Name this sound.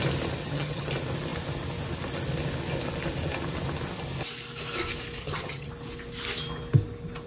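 boiling pot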